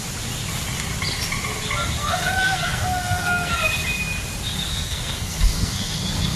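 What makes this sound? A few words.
rooster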